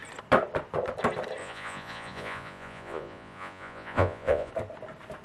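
A Pembroke Welsh corgi swinging and knocking a yellow toy about in its mouth: irregular knocks and clatter. The two loudest knocks come about half a second in and about four seconds in.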